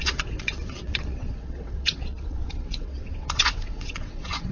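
A person chewing a mouthful of food with the mouth closed, close to the microphone: a string of short, irregular mouth clicks and smacks over a steady low hum.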